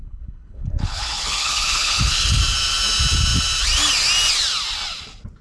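Cordless drill boring into a fresh coconut: the motor whines steadily, its pitch wavering twice under load near the end before it falls away as the drill winds down.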